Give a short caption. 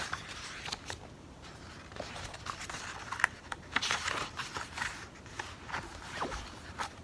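Pages of an album photo book being turned by hand, one after another.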